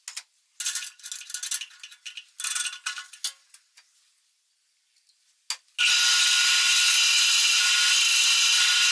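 Scattered clicks and clattering of small parts being handled, then a drill press starts about six seconds in and runs steadily with a whine for about three seconds while its bit drills a small hole in a part clamped in the vise, and stops suddenly.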